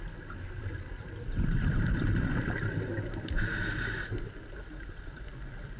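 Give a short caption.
Underwater sound of a scuba diver's regulator heard through a camera housing.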